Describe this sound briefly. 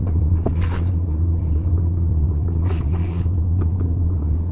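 Car heard from inside the cabin while driving slowly: a steady low rumble of engine and tyres.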